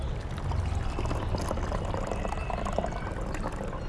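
Homemade liquid organic fertilizer being poured through a strainer, a steady trickle with small splashes and crackles.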